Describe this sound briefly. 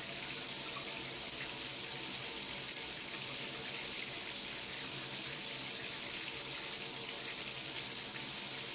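Water running steadily in a bathtub, a constant hiss that does not change.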